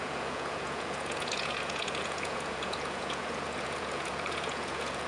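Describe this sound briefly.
Duckling dabbling, dipping its bill into a bowl of water and wet rice.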